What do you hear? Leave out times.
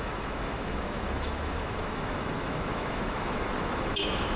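City street traffic: a steady low rumble and hiss of passing vehicles.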